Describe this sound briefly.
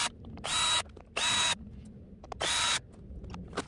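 Yellow cordless drill-driver whirring in about a dozen short bursts as it spins out the cover bolts on a Honda Dio scooter's air filter housing and variator side. Small clinks of bolts and parts being handled come in between the bursts.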